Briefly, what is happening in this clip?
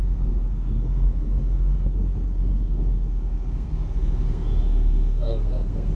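Car in motion heard from inside the cabin: a steady low engine and road rumble, with snatches of indistinct voices now and then.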